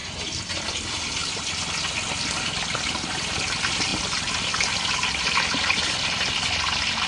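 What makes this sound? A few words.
frying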